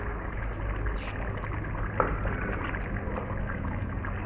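Wet washed chicken pieces being handled in a plastic bowl of water, with the doro wat stew in the pot simmering on a burner over a steady low rumble. There is a brief sharper sound about two seconds in.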